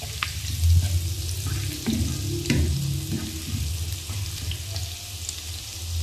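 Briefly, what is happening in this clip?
Chopped spring onion whites, garlic and ginger sizzling in sesame oil in a nonstick pan, stirred with a wooden spatula that clicks and scrapes against the pan now and then. A steady low hum runs underneath.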